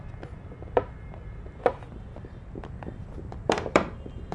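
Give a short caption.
Added foley footsteps and knocks: a run of irregular hard taps, a few of them sharp and loud.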